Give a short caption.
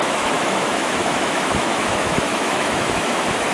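Waterfall of about 20 to 30 metres, water pouring over a rock face with a steady rushing noise.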